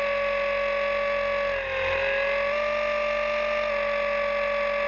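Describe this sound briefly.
Align T-Rex 500E electric RC helicopter's motor and rotor drive whining steadily at hover, heard close up from a camera mounted on its landing skids.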